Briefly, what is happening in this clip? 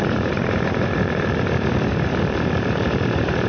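Paramotor engine and propeller running steadily under power in flight, a constant drone at an even level.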